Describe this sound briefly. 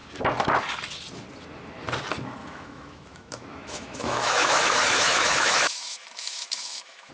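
A sheet of sandpaper handled and rubbed on a cutting mat: irregular rustles, scrapes and light knocks.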